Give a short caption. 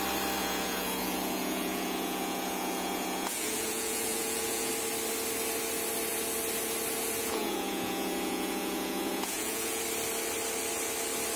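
Electric pressure washer's motor and pump running while the wand sprays water onto concrete.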